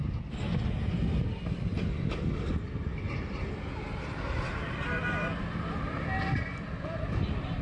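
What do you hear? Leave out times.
Wind buffeting an outdoor microphone: a continuous, uneven low rumble that rises and falls.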